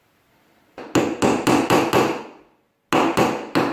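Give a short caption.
A hammer tapping wooden dowels into a glued pine joint, in quick runs of sharp blows with short pauses between.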